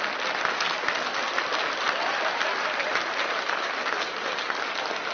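Sustained applause from many people clapping, thinning slightly near the end.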